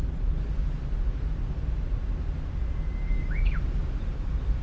호도_small island, small birds, strong swell, heavy shipping...
대한민국